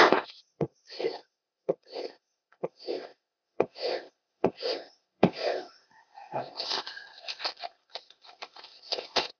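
Freshly restored steel knife slicing through paper in a sharpness test: a run of quick cuts, about one a second, each a sharp tap followed by a papery swish, with a quicker burst of cutting about two-thirds of the way in.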